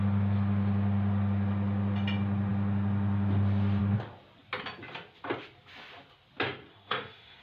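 Tyre-changer machine's electric motor running with a steady hum as it turns the wheel, cutting off abruptly about four seconds in. Then about seven sharp metal knocks and clanks from the steel tyre lever and rim as the tyre is worked off.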